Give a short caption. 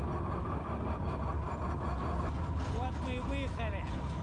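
Coal-mine tour car running on its rails.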